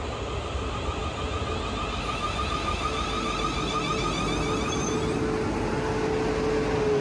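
Siemens Desiro Class 450 electric multiple unit arriving at a platform, its traction motors giving a warbling electric whine over wheel rumble, growing louder as it passes. Near the end a tone drops in pitch as the train brakes to a stop.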